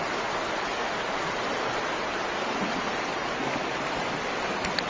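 Steady rush of a river flowing over stones, with a short click near the end.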